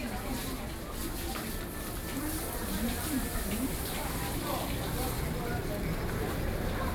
New Taipei City, Taiwan - SoundWalk